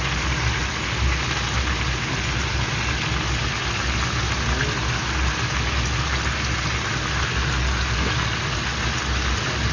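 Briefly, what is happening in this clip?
Soy-sauce glaze bubbling and sizzling in a frying pan on a gas burner: a steady crackling hiss.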